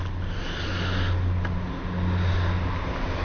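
Steady low hum of the Audi A4's 1.8-litre turbocharged four-cylinder petrol engine idling.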